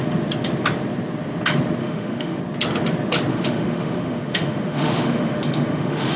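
Scattered light clicks of a computer mouse, about one a second, over low room noise with a faint steady hum. Two soft rushes of noise come about four and a half and six seconds in.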